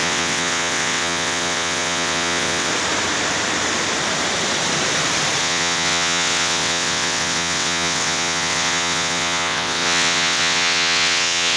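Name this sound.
dam overflow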